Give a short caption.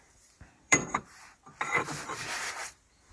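Screw-type cylinder liner puller being cranked with a long bar under heavy load: a few sharp creaks and clicks.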